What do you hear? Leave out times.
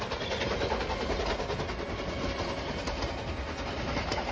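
Brocken Railway narrow-gauge steam train passing close by on the Harz line.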